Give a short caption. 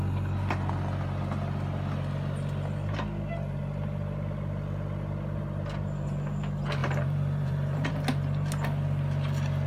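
Mini excavator's diesel engine running steadily while its bucket pushes and scrapes soil and stones to fill a trench.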